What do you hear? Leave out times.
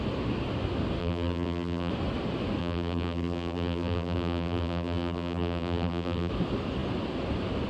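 Mountain stream running over rocks: a steady rushing of water.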